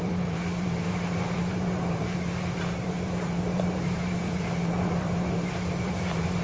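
Room tone: a steady low hum with an even background hiss.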